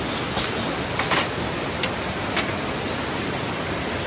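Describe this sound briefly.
Steady rushing of a small stream.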